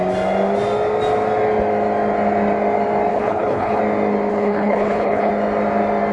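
Lada Niva engine held at high, steady revs as the car churns through deep mud, its pitch dipping briefly at the start and then climbing slowly.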